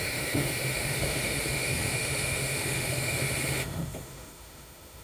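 Steady hiss from an aluminium stovetop moka pot brewing on a gas burner as coffee begins to rise out of its central column, with a low hum under it; the hiss cuts off suddenly about three and a half seconds in.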